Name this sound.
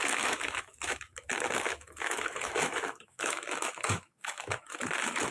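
plastic wrapper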